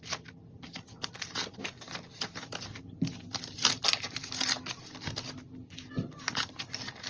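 US paper banknotes being handled and sorted by hand: irregular crisp rustles and flicks as bills are lifted, straightened and laid onto piles, with short pauses between handfuls.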